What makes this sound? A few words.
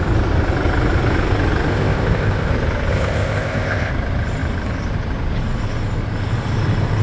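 diesel engine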